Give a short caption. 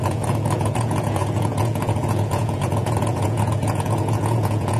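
Race pickup truck's engine idling steadily at close range, with a fast, even firing beat.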